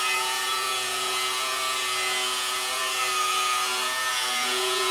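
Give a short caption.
A power tool's motor running steadily at a constant pitch, with a hiss over it.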